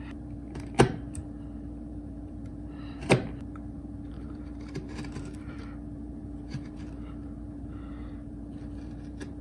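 Hand chisel paring end grain at the end of a truss-rod slot in a maple guitar neck blank: faint scraping cuts, with two sharp clicks, about half a second in and two seconds later, over a steady low hum.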